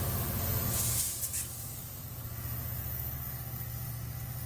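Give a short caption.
Metra diesel commuter train rolling past: a loud low diesel locomotive rumble that swells as the locomotive passes.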